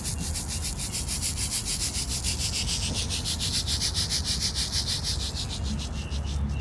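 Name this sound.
rattle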